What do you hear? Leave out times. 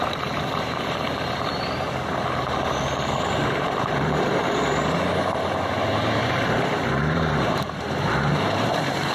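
Off-road 4x4 engines revving hard in repeated surges, pitch climbing and dropping again and again, as the trucks push through deep mud ruts.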